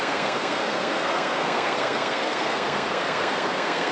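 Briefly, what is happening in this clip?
The Spokane River rushing through whitewater below Spokane Falls and a dam spillway in high flow: a steady, unbroken rush of falling and churning water.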